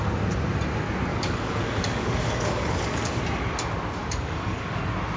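A motor vehicle's engine idling with a steady low hum. A few faint ticks sound over it.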